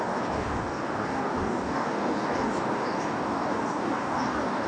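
Steady, distant running noise of an approaching Southern Class 313 electric train, with small birds chirping repeatedly over it.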